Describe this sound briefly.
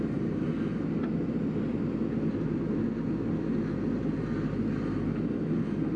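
JCB 3DX backhoe loader's diesel engine running steadily under load as the backhoe arm digs soil, a constant drone.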